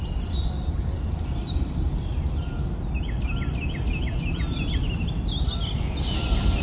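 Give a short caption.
Outdoor nature ambience: several birds chirping and singing, some in quick repeated trills, over a steady low rumble.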